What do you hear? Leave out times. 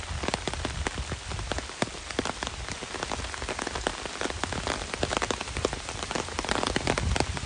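Heavy rain falling on an umbrella: a dense, fast, unbroken patter of drops hitting the taut fabric. A low rumble comes and goes underneath.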